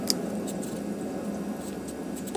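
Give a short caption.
Scattered clicks and light clatter of plastic PVC union fittings and a tape measure being handled on a workbench.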